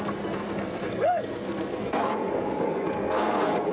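Fordson tractor's four-cylinder engine running after being crank-started, with a couple of short louder surges in the second half.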